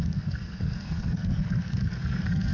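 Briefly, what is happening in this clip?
Wind buffeting an action camera's microphone and the rumble and rattle of a mountain bike's tyres rolling fast down a loose, stony dirt trail.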